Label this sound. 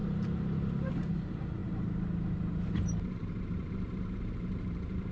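van engine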